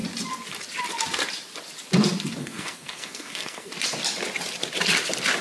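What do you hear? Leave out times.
Puppies scrambling and playing on spread newspaper: paper rustling and crinkling under their paws, with small whines and grunts now and then.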